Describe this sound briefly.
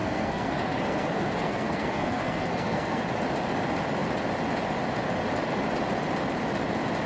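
A tanker's in-line multi-cylinder diesel engine running steadily in the engine room.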